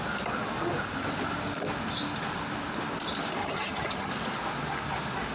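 Wrench clinking on the valve adjuster locknuts and rocker arms of a Yamaha Mio i125 engine as the locknuts are tightened after setting valve clearance: a handful of sharp metal clicks, loudest about one and a half seconds in and again about three seconds in.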